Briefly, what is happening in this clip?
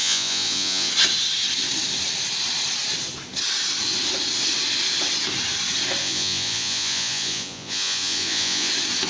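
CNC plasma cutter's torch cutting thin sheet metal.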